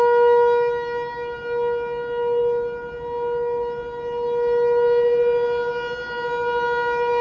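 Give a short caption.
ASC T-128 rotating tornado siren sounding its steady Alert signal: one held tone that does not change pitch, swelling and fading as the turning horn sweeps past.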